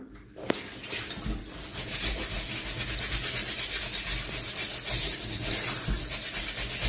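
Tap water running into a stainless steel sink while a pineapple's rough rind is scrubbed under it, a fast, even scratching of several strokes a second over the hiss of the water. The water comes on about half a second in.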